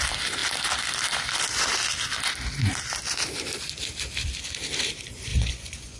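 Light crinkling and rustling from hands handling and scattering coriander seeds while sowing: many small, quick crackles.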